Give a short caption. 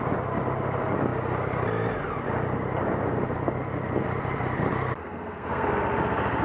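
Motorcycle engine running at low speed, a steady low hum under road and wind noise.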